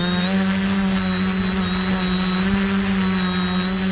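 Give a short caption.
Electric motors and propellers of an X550 quadcopter, heard close up from its onboard camera.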